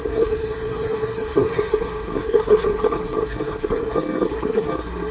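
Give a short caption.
Steady low machine hum.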